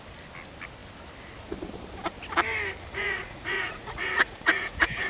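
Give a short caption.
Mallard ducks quacking.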